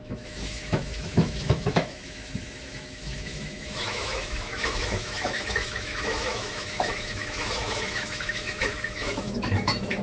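Tap water running into a rice cooker's inner pot at a kitchen sink while rice is washed, with a few knocks of the pot against the sink about one and a half seconds in.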